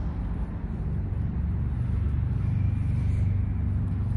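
Steady low rumble of road traffic, swelling slightly in the middle.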